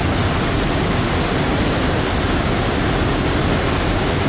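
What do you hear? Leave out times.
Loud, steady hiss that does not change, with no voices or tones in it.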